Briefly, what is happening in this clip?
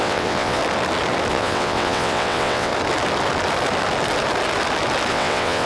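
Steady rushing wind noise over the microphone of a camera on a motorcycle moving at road speed, an even hiss with no clear engine note.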